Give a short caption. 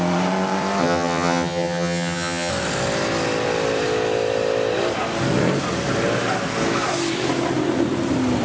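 Drag-racing engines of a twin-turbo Chevrolet Camaro SS and a turbocharged 1961 Volkswagen Beetle revving repeatedly, their pitch swinging up and down.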